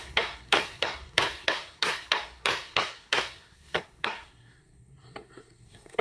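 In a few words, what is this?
wood striking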